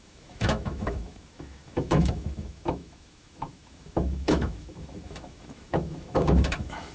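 Flat-blade screwdriver clicking and knocking against the plastic LED light assembly and its release tabs in the freezer, as the tabs are pushed down to free the light. Several sharp, unevenly spaced clicks and knocks.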